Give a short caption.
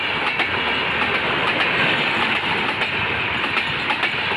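Express passenger train passing at speed behind a WAP-5 electric locomotive.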